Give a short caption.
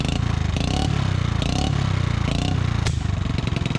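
TVS Scooty Pep's single-cylinder engine running loudly through an aftermarket free-flow exhaust.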